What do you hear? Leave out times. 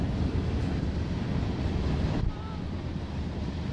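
Freight train passing, with the steady, heavy low rumble of its cars rolling by.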